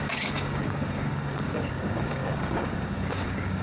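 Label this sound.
ambience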